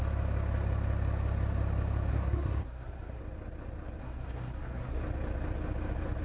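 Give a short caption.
Engine of a small boat under way, running with a steady low drone.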